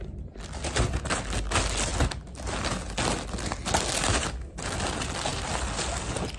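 Thin clear plastic packaging bag crinkling and crackling as it is peeled open by hand and pulled off a new fabric handbag, in an irregular run of crackles.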